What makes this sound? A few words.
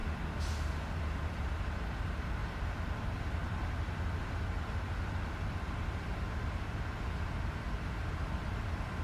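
train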